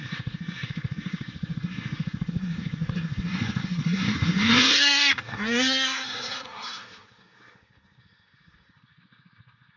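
Snowmobile engine revving in repeated rising surges as the sled comes toward and passes close by, loudest about four and a half seconds in. Its pitch then drops and it fades to a faint steady hum as it rides away.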